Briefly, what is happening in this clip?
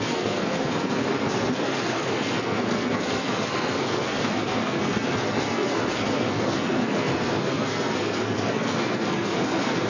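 Seed potato cutting machine running: its chain drives, conveyors and cutter clatter steadily as potatoes tumble through.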